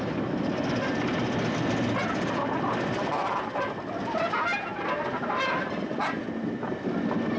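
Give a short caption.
Diesel locomotive engines running at a depot, a steady drone.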